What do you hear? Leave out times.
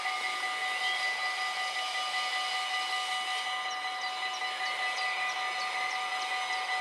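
Electric warning bells of a Dutch automatic half-barrier level crossing ringing continuously, a fast, even ringing at a few fixed pitches, signalling that a train is approaching.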